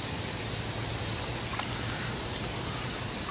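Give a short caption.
Steady wind noise on the microphone over lake water lapping at the bank, with no distinct splash or knock.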